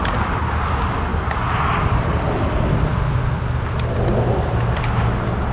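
A car engine running with a steady low hum, with a few light clicks over it.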